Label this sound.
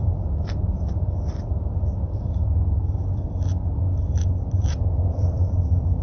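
painting canvas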